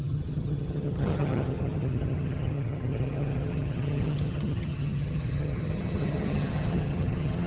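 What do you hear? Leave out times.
Motorcycle engine running at steady cruising revs under a heavy rush of wind over the microphone.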